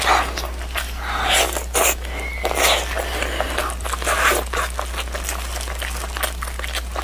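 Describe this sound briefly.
Close-up eating sounds: a person bites, tears and chews meat off a large bone, with irregular wet smacks and sharp clicks. A steady low hum runs underneath.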